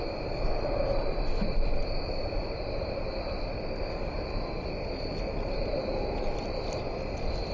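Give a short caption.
Dusk chorus of crickets and other insects: steady, high-pitched trills at two different pitches, unbroken throughout, over low background noise.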